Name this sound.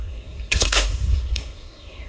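rifle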